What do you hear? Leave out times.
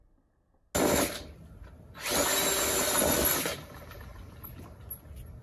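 Power drill spinning a paint-covered spin-art canvas in short runs. After a near-silent start there is a sudden brief burst.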